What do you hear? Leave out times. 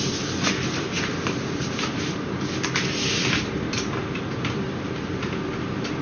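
Handling noises: scattered light clicks and short rustles, busiest in the first two-thirds, over a steady low hum.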